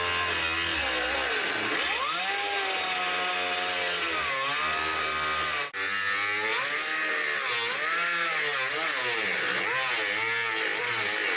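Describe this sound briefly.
An old pneumatic cutting tool cutting through the sheet-metal trunk floor: a loud whining cut whose pitch wavers up and down as the tool slows and picks up under load.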